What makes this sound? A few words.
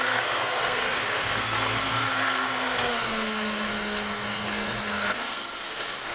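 bench grinder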